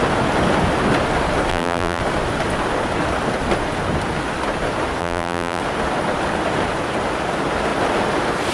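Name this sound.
thunderstorm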